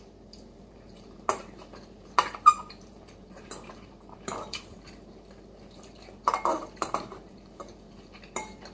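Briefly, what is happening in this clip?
Eating noodles from a ceramic bowl with a metal fork: scattered sharp clinks of the fork against the bowl.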